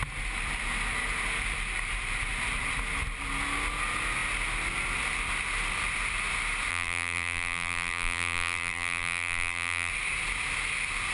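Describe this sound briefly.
Open-cockpit Pescarolo prototype race car (300 hp) at speed, heard from the driver's helmet: a loud, steady rush of wind and engine noise, with the engine's pitch rising now and then as it accelerates.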